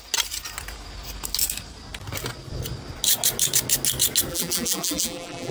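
A small brush scrubbing a smartphone's circuit board in quick, crisp strokes, about six a second, starting about three seconds in. Before that, a few light clicks from handling the phone's frame and tools.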